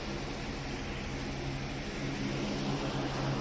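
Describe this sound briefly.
Steady machine hum: a constant low drone with a rumble underneath, from a running engine or motor.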